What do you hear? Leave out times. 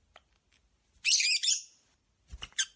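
Masked lovebirds (blue and cobalt mutations) giving short, shrill chirps and squawks in scattered clusters, with silences between.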